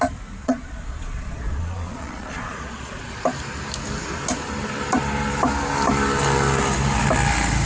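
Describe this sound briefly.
A large knife chopping fish on a wooden cutting block: about ten sharp strikes at uneven intervals. A vehicle engine is running in the background.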